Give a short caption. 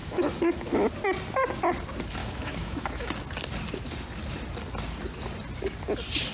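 Newborn Samoyed puppies squeaking and whimpering.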